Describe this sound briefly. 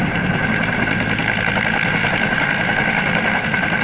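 Helicopter flying steadily with a bridge-deck load slung beneath it: a low rumble under a steady high whine.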